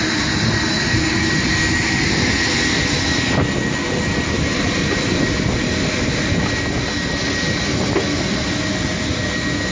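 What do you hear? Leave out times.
Auxiliary power unit of a Lockheed WP-3D Orion running, a small gas turbine: a loud, steady roar with a high whine held on one pitch.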